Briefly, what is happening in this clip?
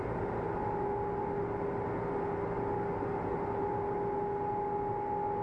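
Steady machine hum with a constant two-note drone that holds level throughout.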